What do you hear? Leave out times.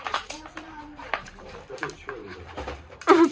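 Plastic dog treat puzzle being worked by a small dog: rapid clattering and rattling of the plastic layers and treats, in two long spells with a quieter gap between.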